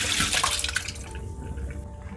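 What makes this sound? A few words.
water tap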